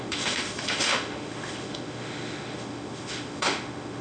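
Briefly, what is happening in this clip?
Scattered handling noises.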